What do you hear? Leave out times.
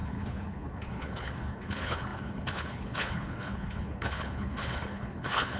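Small radio-controlled car's electric motor whirring in several short bursts as it is test-driven a little way over a debris-strewn concrete floor, over a steady low hum.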